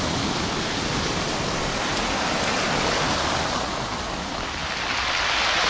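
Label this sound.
ocean waves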